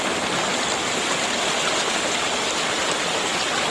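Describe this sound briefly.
A small rocky mountain stream running and splashing over and between boulders, a steady rush of water close to the microphone.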